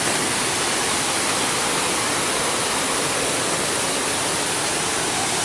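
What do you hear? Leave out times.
Small waterfall: a steady rush of falling water.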